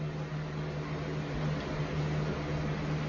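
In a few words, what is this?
puppy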